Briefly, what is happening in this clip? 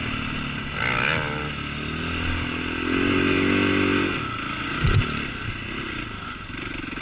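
KTM 450cc single-cylinder four-stroke motocross engine under way in sand, revving up and falling back again and again as the throttle is worked, with wind rushing past the helmet.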